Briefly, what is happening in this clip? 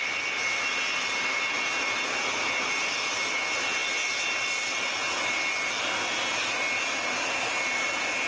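F-16 fighter's jet engine idling: a steady high-pitched whine over a constant rush of exhaust noise.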